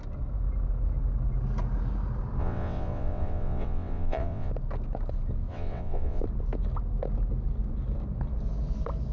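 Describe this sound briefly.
A car's engine and road noise heard from inside the cabin as a steady low rumble while driving slowly. Scattered sharp clicks and knocks come through.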